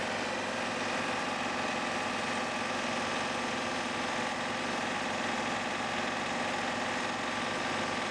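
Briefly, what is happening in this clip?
2011 John Deere 2520 compact tractor's three-cylinder diesel running at raised revs and driving its front-mounted snowblower, heard inside the cab, where it is loud.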